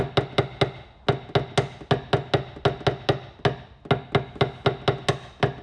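Paintless dent repair tap-down tool rapped against a car body panel, knocking down the high spots left by a glue pull. The taps come quickly, about five a second, with brief pauses, and each one rings briefly with a low tone.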